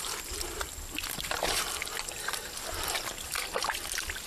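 Wet mud squelching and slopping as an eel is pulled by hand out of a shallow muddy pit, with scattered small wet clicks. A few sharper wet slaps come close together about three and a half seconds in.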